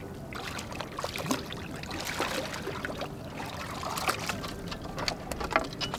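Shallow seawater sloshing and splashing among rocks in short irregular bursts, with sharp clicks, as a hand and a poke pole work in the water.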